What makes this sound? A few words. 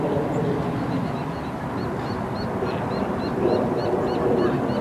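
bird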